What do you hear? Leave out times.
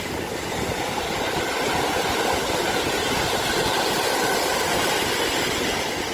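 Small lake waves breaking and washing up onto a sandy beach: a steady rush of surf that swells and eases slightly.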